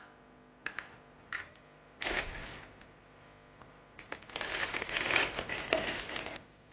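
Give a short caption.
Small cosmetic tins and jars being set down with several sharp clicks and taps.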